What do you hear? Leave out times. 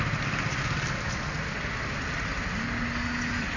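Street traffic.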